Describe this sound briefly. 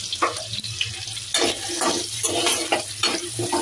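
Diced carrots sizzling in hot ghee in a non-stick frying pan, with a metal spatula scraping and tapping against the pan as they are stirred.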